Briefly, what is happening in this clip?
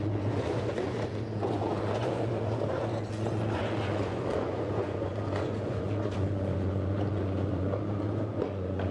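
Komatsu PC270LC hydraulic excavator's diesel engine running steadily as it demolishes a wood-frame house, with repeated cracks and crashes of splintering timber and falling debris as the bucket tears into the walls and roof.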